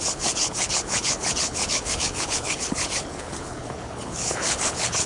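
Goldenrod hand-drill spindle spun back and forth between the palms in a wooden fireboard socket: a fast, even rasp of wood on wood, several strokes a second. Light early pressure, grinding up the wood dust that will form the coal; the strokes stop for about a second near the end, then start again.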